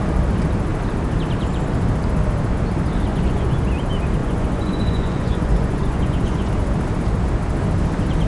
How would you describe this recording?
people walking through the field bringing plastic bags to the waste container.